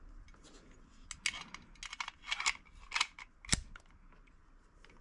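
Metal clicks and sliding of a stainless 1911 pistol's action being worked by hand, a quick run of clicks, then one loud sharp snap near the end as the slide goes home.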